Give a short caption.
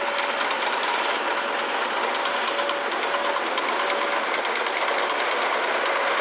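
Construction-site noise from earthmoving machinery and passing road traffic: a steady rushing noise with fast ticking through it and a faint whine that comes and goes.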